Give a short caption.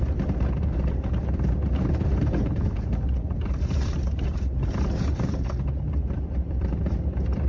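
Vehicle driving slowly on a gravel road, heard from inside the cab: a steady low rumble of engine and tyres on gravel, with a few brief sharper crunches or knocks along the way.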